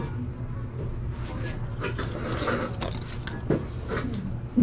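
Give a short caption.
Handling noise from a plastic action figure and its paper tag being turned over in the hands: scattered light clicks and knocks.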